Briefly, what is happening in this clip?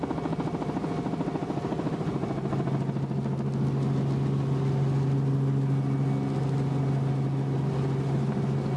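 Robinson R44 Raven II helicopter heard from inside the cabin: the steady drone of its six-cylinder piston engine and transmission with a fast rotor beat.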